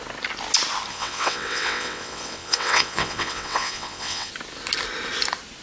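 Small plastic LEGO pieces clicking and knocking as they are handled and pressed together, in scattered light clicks with a sharper one about half a second in.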